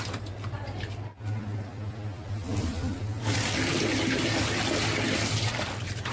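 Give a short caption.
Water splashing in a stainless-steel kitchen sink as leafy greens are swished and rinsed by hand.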